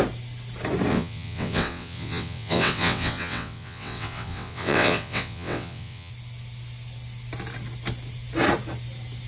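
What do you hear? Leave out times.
Irregular clicks and scrapes of a steel pick and screwdriver against a 6F35 transmission's aluminium center support and its wire snap rings, over a steady low hum.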